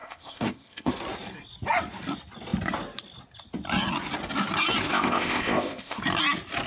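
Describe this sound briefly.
A large market-weight hog grunting.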